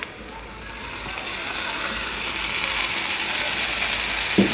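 Mutton keema sizzling in a frying pan as whisked yogurt is poured onto it. The sizzle jumps up about a second in, then holds steady and loud.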